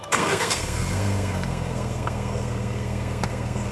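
An engine starts with a sudden burst of noise, rises in pitch briefly, then settles into a steady low running hum.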